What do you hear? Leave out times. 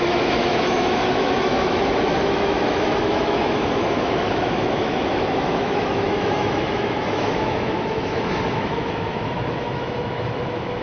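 Moscow metro train pulling away from the platform: the whine of its electric traction motors climbs in pitch as it gains speed.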